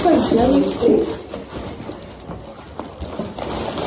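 Clear plastic gift wrapping crinkling and rustling as gifts are handled and unwrapped, a patter of small crackles. A voice talks briefly at the start.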